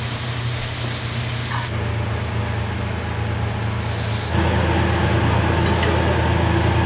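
Steady low hum of restaurant kitchen machinery under a hiss; the hiss stops about one and a half seconds in, and the hum grows louder about four seconds in.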